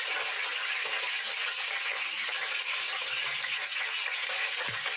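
Chicken pieces deep-frying in hot oil in a stainless steel pot, with a steady, even sizzle.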